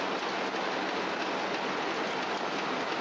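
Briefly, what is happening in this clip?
Automatic silk reeling machine running, a loud, steady, dense mechanical noise without pauses.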